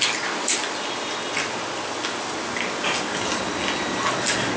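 Chewing and biting on soaked chicken feet: a scatter of sharp, crunchy clicks a second or so apart, the loudest a little under a second in.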